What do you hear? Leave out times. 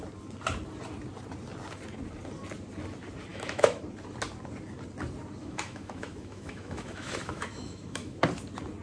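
A cardboard box and a small plastic device being handled while unboxing.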